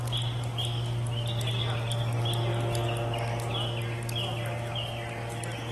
金峰鄉介達國小, Taitung County - playground
Bird sound, playground, Elementary school student, Physical education class, Dog barking, Water droplets, Small aircraft in the distance
Zoom H2n MS+XY
Jinfeng Township, 東64鄉道